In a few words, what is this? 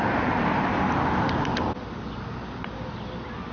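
vehicle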